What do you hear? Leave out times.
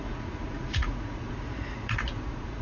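Typing on a BM43 40% mechanical keyboard fitted with Ms Piggy switches.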